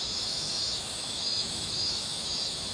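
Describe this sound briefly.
Summer cicadas buzzing in a steady, high chorus that swells and fades in a pulsing rhythm.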